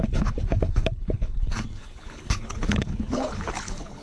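Kayak paddling on flat water: a quick run of splashes and knocks from the paddle strokes and water against the hull, thinning out about halfway through, over a steady low rumble.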